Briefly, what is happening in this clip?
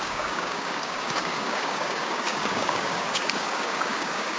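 Small mountain trout stream, its water rushing steadily.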